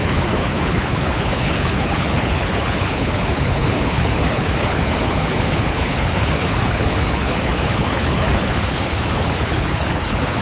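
Steady, loud roar of Niagara's Horseshoe Falls: rushing water with a heavy low rumble.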